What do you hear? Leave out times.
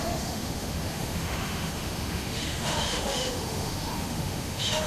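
Insects droning on one steady high pitch that fades in and out, with scattered short bird calls and chirps over it.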